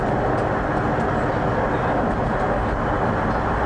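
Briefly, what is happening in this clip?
Tram running on rails, heard from on board: a steady rumble of wheels on track.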